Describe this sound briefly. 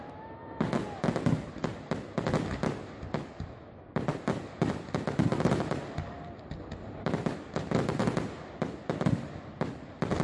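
Fireworks display.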